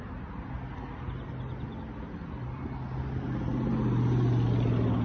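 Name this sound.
car engine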